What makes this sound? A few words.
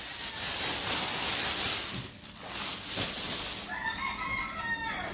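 rooster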